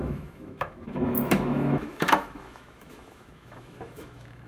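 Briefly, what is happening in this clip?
Rustling, clicks and knocks of a handheld camera being carried around a room.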